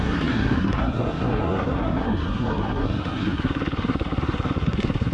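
Dirt bike engine running under the rider. About three seconds in it drops to a slow, even chug.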